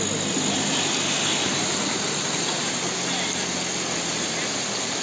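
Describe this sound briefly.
Muddy floodwater from heavy rain rushing fast along a swollen stream and through the vegetation: a steady, loud rush of water.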